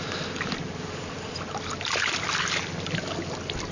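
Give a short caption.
Landing net lifted out of the lake with a pickerel in it.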